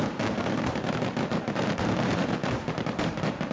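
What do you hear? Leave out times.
Fireworks display: a dense, continuous barrage of crackling bursts and bangs.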